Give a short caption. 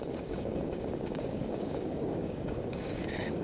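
Skis on a packed snow trail.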